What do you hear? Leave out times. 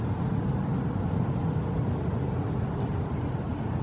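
Steady low rumble of background noise with no distinct sounds standing out.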